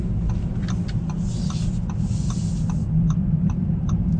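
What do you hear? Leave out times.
Inside the cabin of a 2019 Bentley Continental GT on the move: a steady low engine and road rumble.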